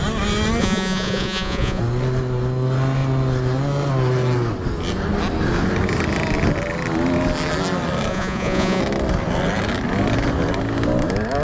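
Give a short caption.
125 cc two-stroke motocross bike engine heard from the rider's seat, revving up and dropping back again and again as the throttle is opened and closed, with wind noise over the microphone.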